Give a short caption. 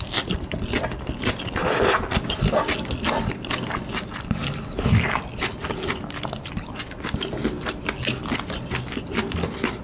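Close-miked eating sounds from a mouthful of pad thai noodles and bean sprouts.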